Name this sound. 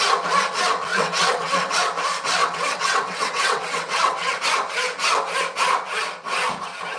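hand saw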